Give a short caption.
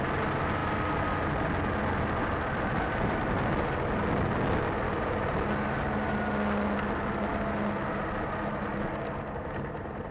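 Car's engine and road noise heard from inside the cabin while driving, recorded very loud.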